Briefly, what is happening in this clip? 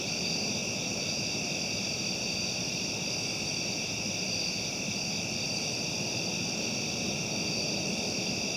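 A steady chorus of night insects, pulsing high shrill bands, over a low rumble.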